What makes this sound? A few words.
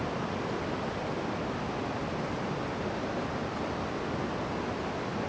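creek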